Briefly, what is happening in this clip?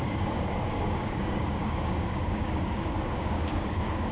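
Inside a running Osaka Municipal Subway Nagahori Tsurumi-ryokuchi Line linear-motor train: the car's steady low rumble and rushing noise in the tunnel.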